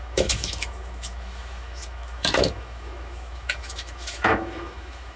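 Small handling sounds of craft work with baker's twine: scattered light clicks and rustles, with two sharper clicks about two and a half and four and a half seconds in.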